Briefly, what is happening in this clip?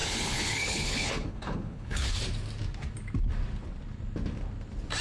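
Cordless DeWalt drill/driver driving screws into wooden framing studs: the motor spins up and whines in four runs, one long and three short.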